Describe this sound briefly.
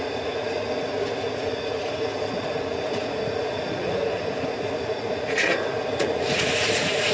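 Gas burner running steadily under a large steel kettle-corn kettle.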